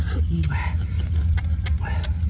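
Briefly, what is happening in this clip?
Eating sounds of raw greens being bitten and chewed: scattered crunches and mouth noises over a steady low rumble.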